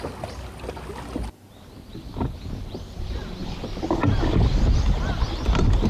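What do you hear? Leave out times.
Small waves slapping and knocking irregularly against a bass boat's hull, with a low rumble of wind on the microphone.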